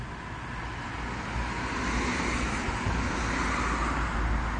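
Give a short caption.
Road traffic passing.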